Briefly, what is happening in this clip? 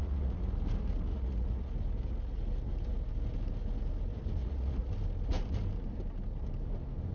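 Steady low drone of a Mercedes-Benz Sprinter van's engine and tyres heard from inside the cab while driving on a concrete road.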